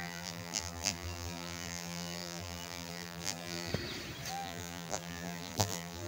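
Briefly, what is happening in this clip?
Sectioned tent poles being handled and fitted together: a scattering of sharp clicks and taps, about seven.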